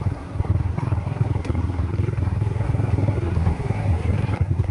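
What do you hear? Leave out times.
Motorcycle engine running while riding along, a steady low rumble.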